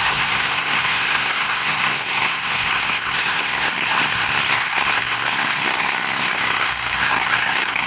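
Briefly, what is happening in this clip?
3D-printed plastic clockwork motor running, its escapement wheel and pin fork clicking.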